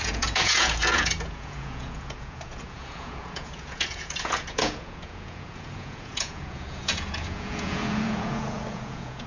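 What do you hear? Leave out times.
Power supply cables and plastic connectors being handled and plugged into a PC: scattered clicks, rattles and knocks.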